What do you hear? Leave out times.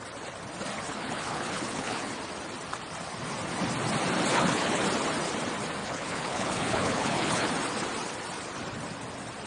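Sea surf.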